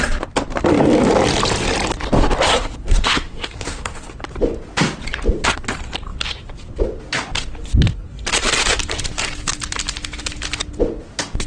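A quick, irregular string of sharp knocks and clacks, mixed with two longer stretches of swishing noise, one early and one near the end.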